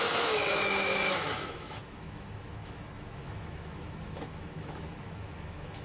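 Electric countertop blender running on a thick vegetable porridge, switched off about a second in. A few light clicks follow as the jug is lifted off its base, over a steady low hum.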